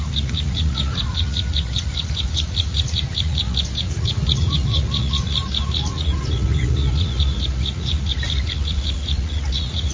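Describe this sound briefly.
Outdoor forest ambience of insects and birds.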